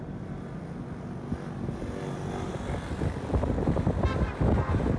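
Motorcycle engine running as the bike picks up speed. Wind buffeting on the microphone grows louder and choppier from just past halfway.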